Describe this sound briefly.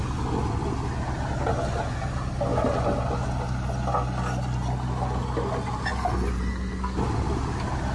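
Komatsu D39PX crawler bulldozer's diesel engine running steadily.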